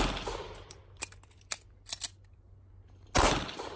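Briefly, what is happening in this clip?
Glock 43 9mm pistol firing six shots.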